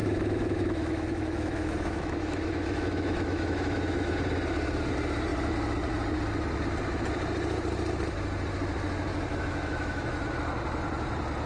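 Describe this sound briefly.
Harley-Davidson Shovelhead V-twin engine running.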